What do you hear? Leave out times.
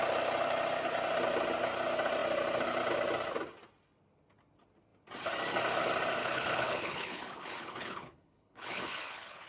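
Handheld electric saw cutting through sheet metal, run in three spells.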